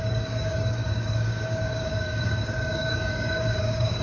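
Union Pacific freight train of autorack cars rolling around a tight loop curve: steel wheels squealing in several steady high tones that swell and fade over a low rumble.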